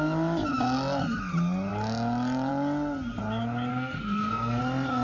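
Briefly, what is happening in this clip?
Chevrolet Camaro spinning donuts.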